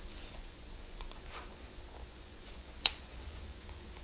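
Small clicks and light scraping of steel chain-nose pliers working copper bead-cap paddles down against a stone bead, with one sharp click about three seconds in.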